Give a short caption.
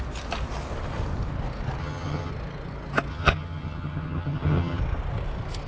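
Steady low rumble.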